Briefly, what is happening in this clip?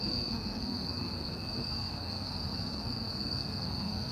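Crickets chirring in a steady, unbroken evening chorus: one high-pitched trill.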